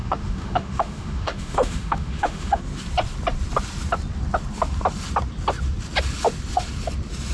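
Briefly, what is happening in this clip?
A flock of chickens clucking while they peck up food from the ground.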